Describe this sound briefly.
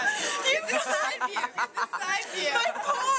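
Several women talking over one another and laughing.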